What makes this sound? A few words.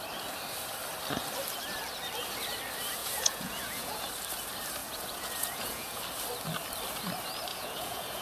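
pig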